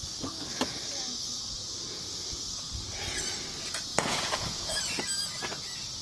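Steady high-pitched insect chirring, with a few sharp knocks on top, the loudest about half a second in and about four seconds in.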